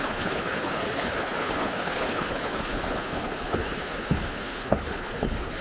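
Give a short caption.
River water rushing steadily over stones, with regular soft low thumps of footsteps on a wooden footbridge.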